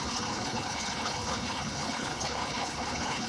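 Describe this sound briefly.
A machine running steadily.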